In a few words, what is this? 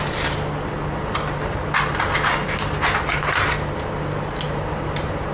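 paper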